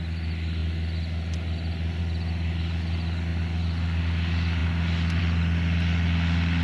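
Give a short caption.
Cessna 172's piston engine and propeller: first idling with an uneven pulsing beat.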